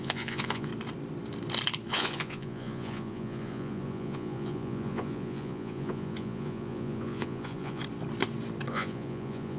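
Pokémon TCG booster pack's foil wrapper crinkling and tearing open, loudest between one and two seconds in, then light clicks of cards being handled, over a steady low hum.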